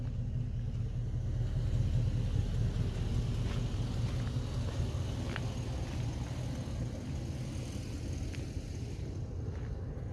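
Pickup truck driving, a steady low rumble of engine and road noise, with a couple of faint ticks in the middle.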